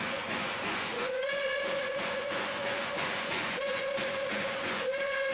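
Steam locomotive's chime whistle sounding a series of long blasts as the train approaches, each blast opening with a slight upward slide in pitch, over the noise of the moving train.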